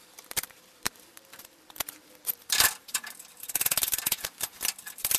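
Bolt and small metal hardware clicking and clinking as they are handled and fitted into a steel chassis mount for a suspension limit strap: scattered light clicks, with a quick run of them about three and a half seconds in.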